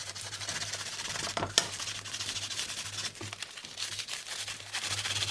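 Wad of crumpled aluminum foil, wet with Coca-Cola, scrubbed over a metal snare drum shell to take off rust: a continuous scratchy rubbing with a sharp click about one and a half seconds in.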